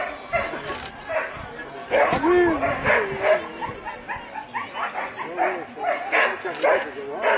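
A dog barking and yipping in short, repeated calls while it runs an agility course.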